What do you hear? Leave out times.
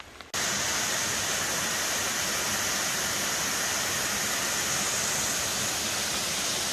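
A few footsteps on a gravel trail.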